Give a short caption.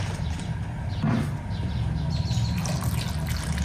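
Water poured into a wooden bowl of peeled chestnuts. Later, fat sizzles in a metal frying pan, with a few knocks as dried fruit is dropped in.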